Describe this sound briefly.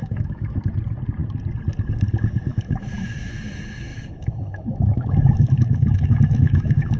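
Scuba diver breathing through a regulator underwater.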